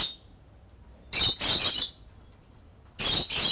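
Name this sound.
lovebird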